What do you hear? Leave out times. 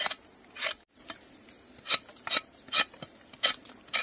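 A steady, high-pitched insect chorus.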